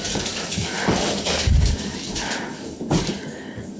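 Household handling sounds: a door swung shut with one dull, low thump about halfway through, and a few light sharp knocks before and after it as a cardboard box is handled.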